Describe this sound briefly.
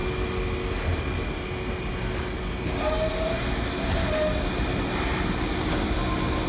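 A Semboku Rapid Railway electric commuter train pulling out of a terminus platform and rolling past.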